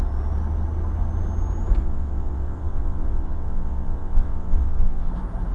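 Steady low rumble of a car driving, road and engine noise heard from inside the cabin through a dash camera's microphone.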